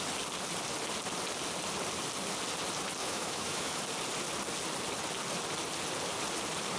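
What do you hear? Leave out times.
Steady rainfall: an even hiss of many drops, with no thunder or other break.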